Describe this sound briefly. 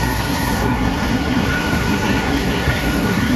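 A JR Shikoku 8000 series electric limited express running into the station alongside the platform, its wheels rumbling on the rails.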